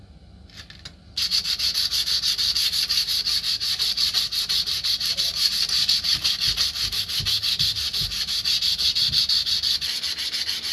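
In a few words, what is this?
sandpaper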